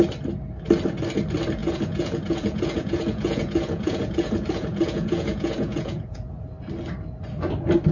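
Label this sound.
sewing machine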